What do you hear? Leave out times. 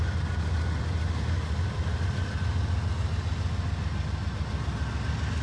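GE diesel-electric freight locomotives, an ES44C4 and two Dash 9-44CW units, passing close by. Their engines make a loud, deep, pulsing drone that holds steady throughout.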